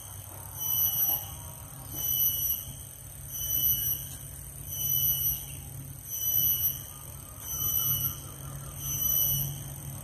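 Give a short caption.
A forest insect calling.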